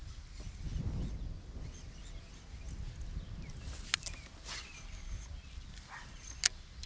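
Wind buffeting the microphone, an uneven low rumble that rises and falls, with a few sharp clicks in the second half.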